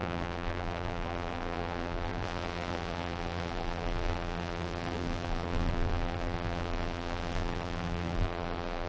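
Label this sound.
wind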